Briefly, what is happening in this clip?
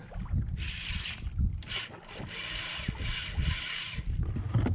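Wind buffeting an action-camera microphone, with water slapping against a plastic kayak hull.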